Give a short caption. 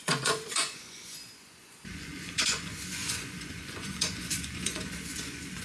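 Scattered metallic clinks, taps and scrapes of a Honda EM400 generator's metal case panels and screws being fitted back together by hand and with a screwdriver.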